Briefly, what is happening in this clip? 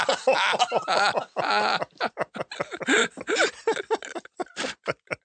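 Men laughing in bursts at a joke.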